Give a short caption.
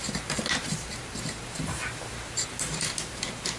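Wooden easel parts and a metal bolt handled and fitted together by hand: scattered light clicks and wooden knocks, a few of them louder.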